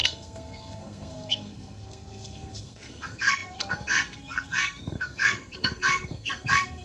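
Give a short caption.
Domestic fowl calling over and over in short calls.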